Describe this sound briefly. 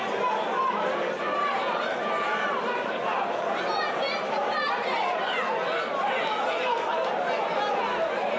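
Boxing-match spectators, many voices talking and calling out over one another in a steady din.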